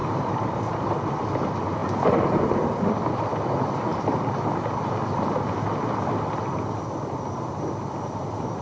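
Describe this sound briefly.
A steady rumbling noise.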